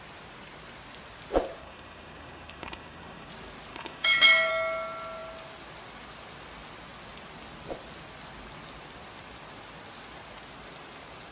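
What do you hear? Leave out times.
Heavy rain falling steadily.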